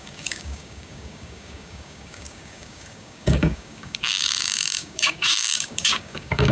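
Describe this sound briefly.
Tabletop handling of a hot glue gun and a velvet pincushion.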